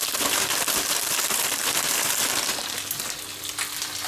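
Plastic zip-lock bag crinkling as crushed digestive biscuit crumbs are shaken out of it into a pan of melted butter; the rustling dies down about three seconds in.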